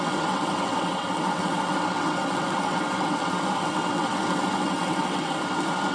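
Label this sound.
milling machine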